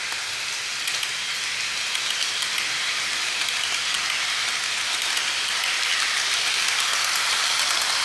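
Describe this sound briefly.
HO-scale model train running on its track: the locomotive's motor and wheels give a steady whirring hiss, with rapid small clicks of wheels over rail joints.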